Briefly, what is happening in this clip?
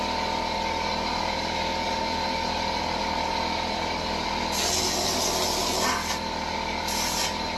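Air compressor running steadily while a ceiling-texture hopper gun sprays, with several louder hissing bursts of spray.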